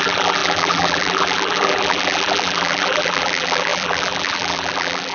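A steady stream of water pouring from a pipe spout and splashing into a pool, a constant rushing splash that grows quieter near the end.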